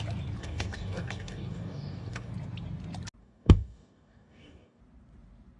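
Water splashing and dripping in a stone pot as a puppy paws at it: many small drips and splashes that cut off suddenly about three seconds in. A single sharp thump follows soon after.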